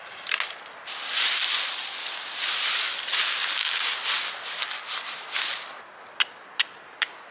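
Dry grass tinder bundle being crushed and rubbed between gloved hands: a dense crackling rustle for about five seconds. Then four quick, sharp strikes of a fire striker throwing sparks into the tinder.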